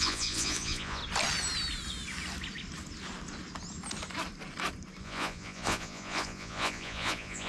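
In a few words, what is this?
outdoor ambience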